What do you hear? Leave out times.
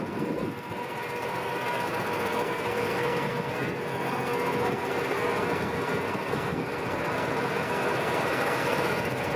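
Case International 1255XL tractor's diesel engine idling steadily.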